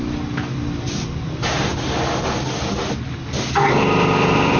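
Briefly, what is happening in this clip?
Gravity-feed paint spray gun hissing as it lays a coat of epoxy primer, the hiss breaking off briefly several times as the trigger is released.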